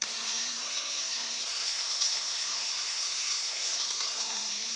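Electric blender motor base running a small grinding cup of turmeric: a steady high-speed whirr that starts a moment in and stops near the end.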